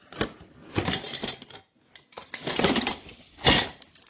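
Metal parts of a flat-pack tyre stand clanking and rattling against each other as they are handled out of the box, in several bursts, the loudest knock near the end.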